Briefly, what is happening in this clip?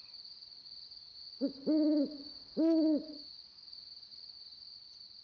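Jungle-night nature-sound recording.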